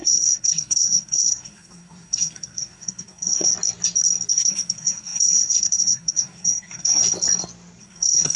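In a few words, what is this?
cat toy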